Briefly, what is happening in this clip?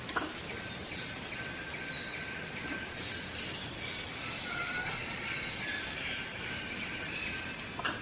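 Outdoor nature ambience: a steady, pulsing insect trill of the cricket kind.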